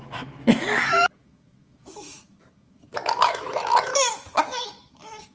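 Bulldogs vocalizing in pitched, talking-like grumbles. A short burst breaks off about a second in, and a longer one about three seconds in slides up and down in pitch.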